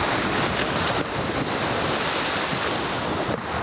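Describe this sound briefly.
Ocean surf washing onto a sandy shore.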